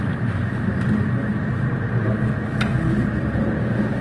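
Steady indoor background hum with a few faint ticks, one sharper a little before the end.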